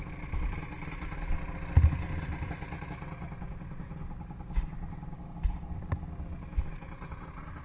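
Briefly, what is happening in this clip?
Ski-Doo snowmobile's Rotax 583 twin-cylinder two-stroke engine running steadily at low speed.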